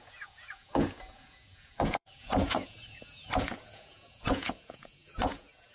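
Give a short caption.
Machete chopping into a freshly felled tree trunk.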